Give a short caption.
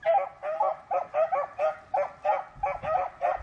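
A pack of beagles baying in rapid, overlapping calls as they work a rabbit's scent line, with a couple of brief lulls.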